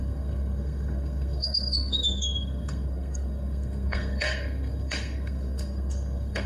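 A quick run of about five short, high chirps, each falling in pitch, about one and a half seconds in, followed later by a few light, sharp clicks and taps as corn and plates are handled.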